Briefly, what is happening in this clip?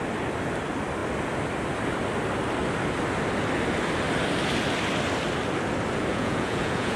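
Ocean surf washing and foaming in the shallows, with steady wind buffeting the microphone.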